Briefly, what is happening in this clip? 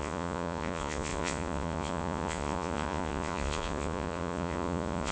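Light, irregular key clicks as a calculation is keyed in, over a faint steady background hum.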